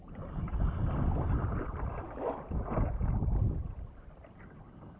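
Wind buffeting the microphone and water washing around a kayak at sea: a heavy rushing noise with a couple of stronger surges, easing off after about four seconds.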